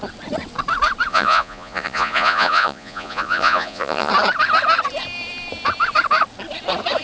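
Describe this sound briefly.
Domestic geese honking, many loud, harsh calls one after another.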